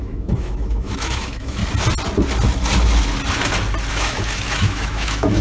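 Plastic wrapping and cardboard packaging rustling and crinkling as bare-root fruit trees are handled in their long delivery box, with many small crackles, busier after about a second and a half.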